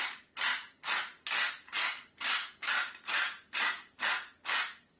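Hand-held pepper mill grinding peppercorns: about eleven short twists, roughly two a second, stopping near the end.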